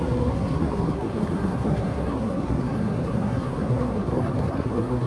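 Diesel engine of a Volvo dump truck running steadily under way, heard from inside the cab with road noise.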